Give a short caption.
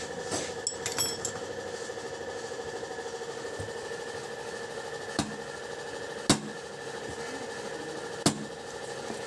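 Hammer blows on a dented motorcycle wheel rim being straightened by hand.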